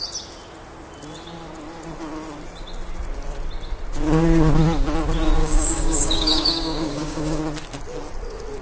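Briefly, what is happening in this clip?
Bees buzzing steadily.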